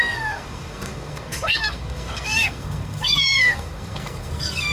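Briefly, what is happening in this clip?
Young kitten meowing over and over, about a dozen short, high-pitched calls that each fall in pitch.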